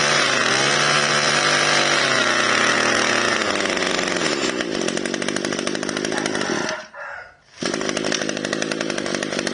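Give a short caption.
Small 20cc two-stroke brush cutter engine running.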